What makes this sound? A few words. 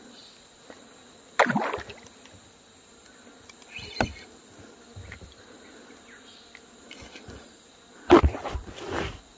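kayak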